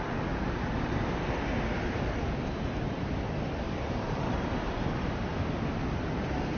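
Steady hum of city street traffic, cars driving past on the road alongside.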